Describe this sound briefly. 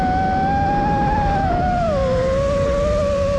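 FPV racing quadcopter's motors and propellers whining, the pitch wavering with the throttle.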